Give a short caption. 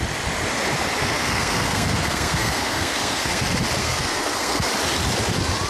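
Small waves washing in over shallow, sandy sea water in a steady hiss, with wind buffeting the microphone.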